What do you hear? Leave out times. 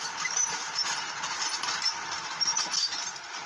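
The motor-driven stirring rig of a puffed-rice mill running over its clay ovens, a steady mechanical rush, with faint high chirps now and then.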